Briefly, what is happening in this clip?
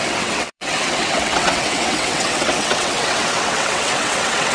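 Steady rush of creek water flowing over rock slabs.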